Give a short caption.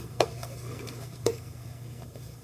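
Boar-bristle shaving brush (Semogue limited-edition boar) working lather onto a bearded face and neck.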